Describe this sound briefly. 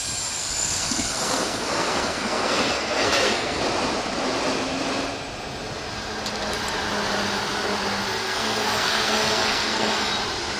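Electric trains running past close by at speed, a Keikyu 1500-series among them.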